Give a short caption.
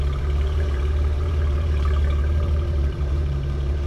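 Supercharged V6 Camaro's exhaust idling loudly and steadily while it warms up after a cold start, the sound bouncing off the garage walls.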